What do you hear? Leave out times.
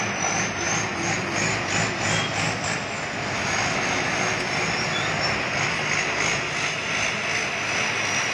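Tracked rice combine harvester's diesel engine running steadily as the machine drives past, with a thin high whine that rises and falls in pitch.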